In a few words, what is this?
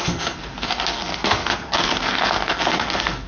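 packaging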